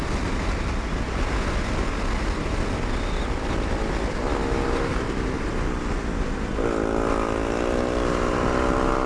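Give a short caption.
BMW G310RR single-cylinder motorcycle engine running on the move under steady wind rush on the microphone.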